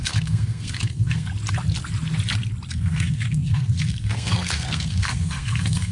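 Bare feet splashing and sloshing through shallow muddy water and wet grass, a run of irregular splatters over a steady low rumble.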